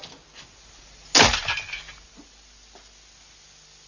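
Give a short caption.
A hammer blow slams a piston down a sealed home-made cylinder, giving one sharp bang with a short ringing tail as the squeezed fuel ignites from the heat of compression alone, the principle of the diesel engine. A few faint metallic clicks follow as the piston rod is handled.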